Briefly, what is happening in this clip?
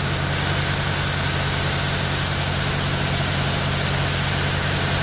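Cummins 855 Big Cam 14-litre six-cylinder diesel running steadily under load on an engine dynamometer at cruise speed, about 1500 rpm. A steady high-pitched whine sits above the engine note.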